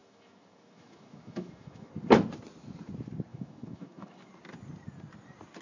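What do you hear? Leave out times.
Handling and movement noises as a person gets out of a car and moves around it.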